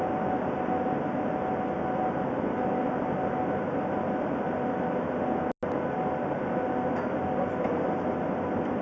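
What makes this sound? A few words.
machinery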